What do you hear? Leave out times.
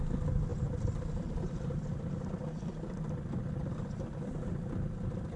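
Outboard motor of a small aluminium boat (a tinny) running steadily under way, with water rushing along the hull.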